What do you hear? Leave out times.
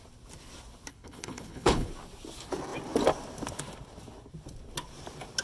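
Irregular light clicks, taps and scrapes of a socket ratchet and extension being handled and worked against engine parts, with clothing rustling close by; a few sharper knocks stand out.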